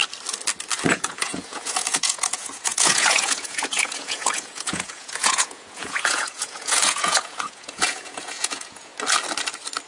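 A quarter-inch sheet of ice frozen in a pot being cracked and broken up by hand, giving irregular crunches and crackles.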